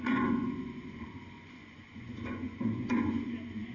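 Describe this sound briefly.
Four sharp metallic knocks and clanks.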